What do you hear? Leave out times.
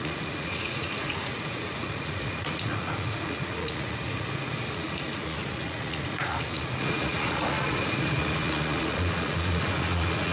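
Khichuri of rice and moong dal simmering and bubbling in a pan, with a spoon stirring through it and a few sharp clicks of the spoon against the pan.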